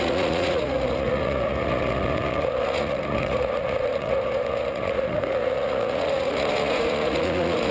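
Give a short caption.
Honda CRF450 single-cylinder four-stroke flat-track motorcycle engine at racing speed from the rider's helmet camera, its pitch dropping and climbing again several times as the throttle rolls off and back on for the oval's turns, with wind rushing over the microphone.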